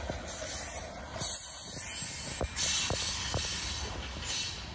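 Tank cars of a freight train rolling past, their wheels clacking over rail joints with a few sharp knocks around the middle, over a low rumble and a high hiss that comes and goes.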